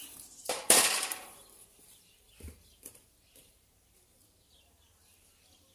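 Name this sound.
lovebird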